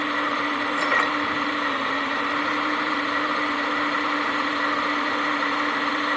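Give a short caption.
Electric hydraulic pump of a 1/14-scale RC Volvo excavator whining steadily, its pitch sagging briefly a few times as the hydraulics take load, with gravel scraping and clattering against the bucket.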